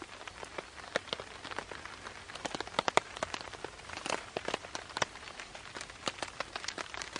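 Steady rain falling on a tarp: a constant hiss with many irregular drops tapping on the fabric.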